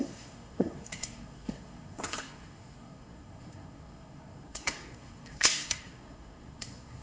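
Handheld torch's igniter clicking about eight times at irregular intervals without the flame catching; paint on the torch is making it hard to light.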